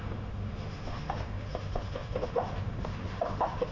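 Marker pen squeaking on a whiteboard in a quick run of short strokes as words are written out.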